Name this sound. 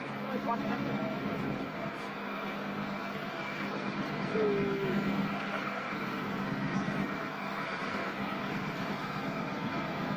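diesel locomotive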